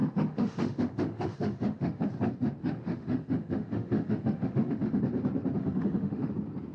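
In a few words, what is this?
steam locomotive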